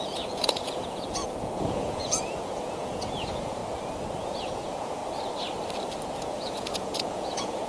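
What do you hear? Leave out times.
Outdoor birdsong ambience: many short, high chirps and whistles from birds, over a steady rushing background, with a few sharp clicks.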